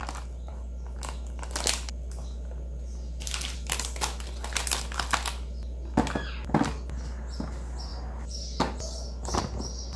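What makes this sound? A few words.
packaging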